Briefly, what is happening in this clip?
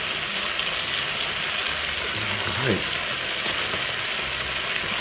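Ravioli and sautéed vegetables pan-frying in a skillet, with a steady sizzle.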